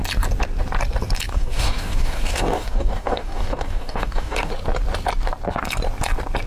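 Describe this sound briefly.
Close-miked biting and chewing of cream-filled choux puffs with a crisp crumb topping: a run of small crunchy clicks as the shells are bitten and chewed.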